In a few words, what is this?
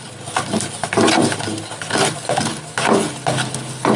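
stirring spatula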